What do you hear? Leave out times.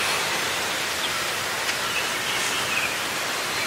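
Small birds chirping and singing in short, repeated phrases over a steady outdoor hiss.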